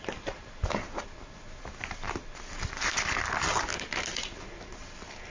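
Paper pages of a picture book rustling and crinkling as the book is handled and a page is turned, with a few light taps early on and a longer run of paper noise about halfway through.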